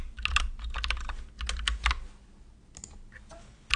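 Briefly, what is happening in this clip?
Typing on a computer keyboard.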